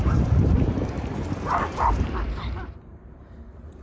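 A dog gives two short yips about halfway through, over a low rumble of handling noise on the microphone.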